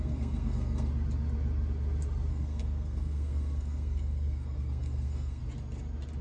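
Steady low engine rumble with a hum. Over it come a few faint clicks and a sharper knock near the end as a screwdriver works a stainless hose clamp on the hose under the deck fitting.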